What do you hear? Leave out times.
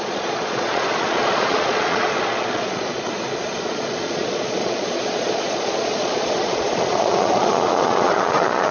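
Ocean surf breaking on a beach.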